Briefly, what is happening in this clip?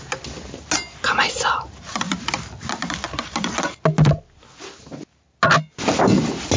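Close-miked cosmetic ASMR: crushed pressed eyeshadow powder giving a dense, steady fine crackle.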